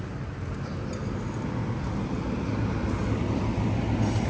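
Steady low machine hum with an even rushing noise that grows slowly louder, the background running of a restaurant's refrigerators and fans.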